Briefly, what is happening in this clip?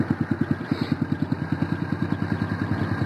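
Honda CRF110F's small single-cylinder four-stroke engine idling steadily through a Yoshimura RS-2 full exhaust, with an even, rapid train of exhaust pulses.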